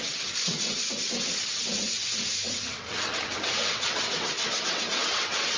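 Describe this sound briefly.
Hand sanding the wooden top of a cornhole board with 220-grit sandpaper: a loud, steady scratchy rasp of rapid back-and-forth strokes, the final pass that knocks the burrs off.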